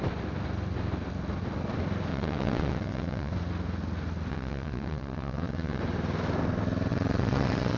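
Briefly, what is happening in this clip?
Sport motorcycle engine and exhaust running under way, heard from the rider's seat.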